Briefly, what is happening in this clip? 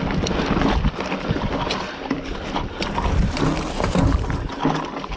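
Scott Spark 960 full-suspension mountain bike ridden over a dry, leaf-covered dirt singletrack: tyres crunching through leaves and over rocks, with irregular knocks and rattles of the bike over the bumps.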